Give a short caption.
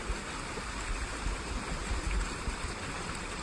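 Small woodland stream flowing steadily, a continuous trickle and gurgle of water, with an occasional faint tap.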